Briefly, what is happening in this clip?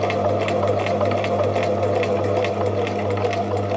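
Bernina 1008 sewing machine, freshly oiled, running steadily forward on a long straight basting stitch through heavyweight cotton.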